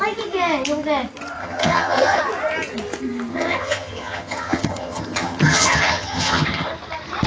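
Children's voices chattering as they play, with two sharp knocks, one about five and a half seconds in and one near the end.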